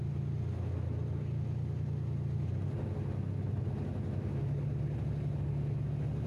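Enclosed lifeboat's inboard diesel engine running steadily under test, heard loud inside the canopy as it is put into ahead propulsion. Its low hum rises slightly about four and a half seconds in.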